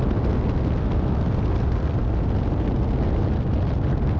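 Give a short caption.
Dodge Charger SRT Hellcat's supercharged V8, heard from a camera mounted on the car with heavy wind and road noise: it cruises steadily.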